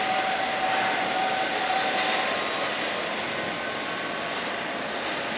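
Steady jet airliner engine noise, an even rush with a faint high whine that rises slowly in pitch; a steady tone in it stops about two seconds in.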